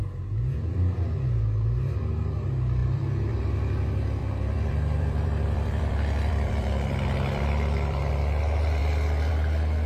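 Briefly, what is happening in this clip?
Heavy Hino dump truck's diesel engine running under load and revving.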